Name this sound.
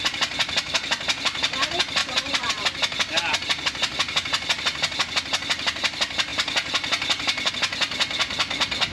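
truck engine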